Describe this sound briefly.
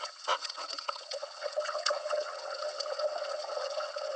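Water heard through a camera held underwater.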